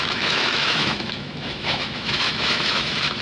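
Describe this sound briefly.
Plastic mailer bag crinkling and rustling as it is cut with scissors and pulled open, with scattered small snips and crackles.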